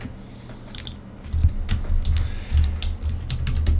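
Typing on a computer keyboard: a quick run of keystroke clicks, starting about a second in, as a password is entered.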